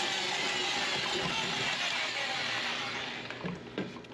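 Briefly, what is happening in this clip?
Electric drain-cleaning machine running steadily while clearing a plugged kitchen sink drain.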